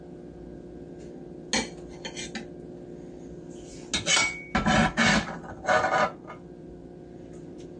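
Metal spatula scraping and tapping against the bottom of a Lodge cast iron casserole pan while a piece of casserole is lifted out: a sharp tap about two seconds in, then several louder scrapes around the middle.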